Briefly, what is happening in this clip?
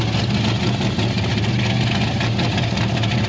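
Supercharged 502 big-block V8 with a 6-71 blower and twin Demon 775 carburetors, idling.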